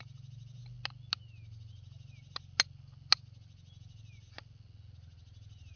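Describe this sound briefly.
Metal tools and parts clinking and tapping in scattered sharp clicks.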